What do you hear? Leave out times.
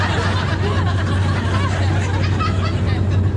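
Steady low drone of a river boat's engine.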